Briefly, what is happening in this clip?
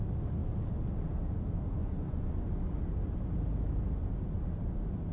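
Scania R450 truck on the move: a steady, loud engine and road rumble.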